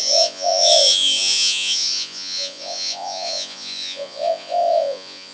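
Long-tailed shrike nestlings begging with high, thin chirps and short falling calls, repeated many times. Lower short notes from another bird come in and out underneath.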